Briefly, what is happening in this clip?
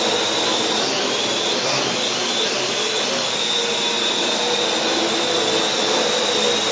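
Parrot AR.Drone quadcopter's electric motors and propellers whining steadily as it flies.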